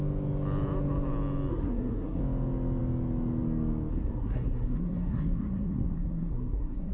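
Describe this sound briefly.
BMW G80 M3's twin-turbo inline-six heard from inside the cabin, pulling with a rising note.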